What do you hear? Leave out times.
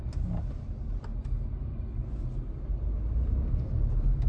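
Kia car driving: a steady low rumble of engine and road, with a few light clicks.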